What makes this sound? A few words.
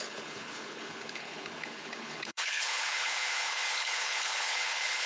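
angle grinder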